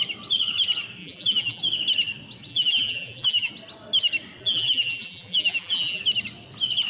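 A bird chirping over and over, short high chirps at about two to three a second.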